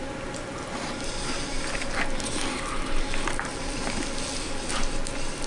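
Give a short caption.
Close-miked chewing of fried chicken, with wet mouth smacks and clicks, and fingers pulling apart and handling the chicken pieces. Scattered short crackles over a faint steady hum.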